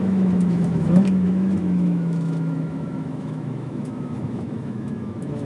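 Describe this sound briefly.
Mazda RX-8's twin-rotor Renesis rotary engine at full track pace, heard from inside the cabin.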